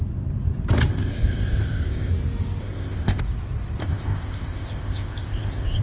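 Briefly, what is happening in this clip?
Low, steady rumble of a car heard from inside its cabin, with a few sharp clicks scattered through it.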